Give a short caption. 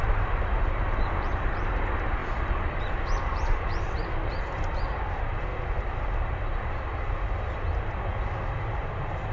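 Airbus A380-841's four Rolls-Royce Trent 970 turbofans at takeoff thrust.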